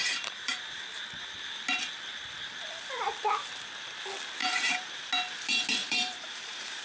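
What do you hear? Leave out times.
A spoon stirring and scraping through cooked rice in an aluminium pot.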